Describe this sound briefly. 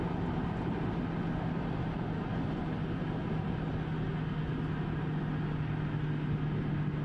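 Mini Cooper S R53's supercharged 1.6-litre four-cylinder heard from inside the car at speed: steady engine and road noise with one held engine note. After a short cut.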